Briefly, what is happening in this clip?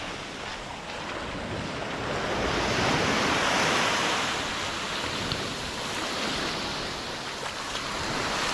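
Small surf waves washing onto a beach, the sound rising and falling in slow swells, with wind on the microphone.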